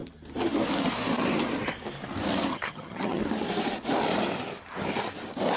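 Snow shovel blade scraping along pavement as it pushes snow, in a series of long strokes, with a couple of sharp knocks of the blade just at the start.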